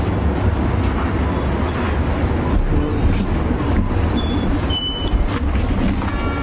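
Loud, steady rumbling noise, with a steady tone sounding in the last second.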